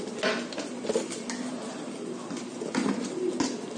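Butter melting in a non-stick kadai over a gas flame, a faint sizzle with a few light clicks. A bird cooing softly in the background.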